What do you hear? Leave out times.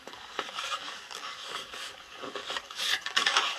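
Cardboard box being handled and a metal drinking straw worked out of its packaging.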